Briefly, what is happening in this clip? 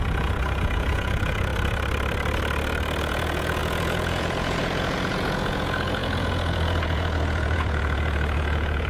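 Tractor diesel engines working under load while ploughing.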